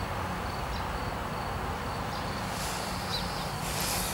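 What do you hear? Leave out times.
Outdoor background.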